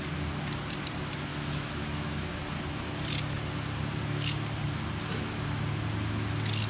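Hand ratchet clicking in a few short bursts, about a second or more apart, as the new rear motor mount bolts of a Harley-Davidson Dyna are run in by hand. A steady low hum runs underneath.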